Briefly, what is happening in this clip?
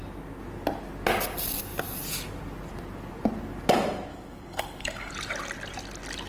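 A kitchen knife striking a whole coconut to crack it open: a few sharp knocks.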